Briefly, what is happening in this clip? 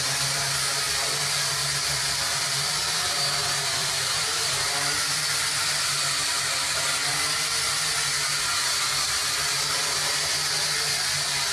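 Small H12C quadcopter's motors and propellers whirring steadily in flight.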